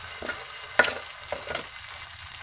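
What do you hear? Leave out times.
Thick dosa batter sizzling on a hot oiled tawa.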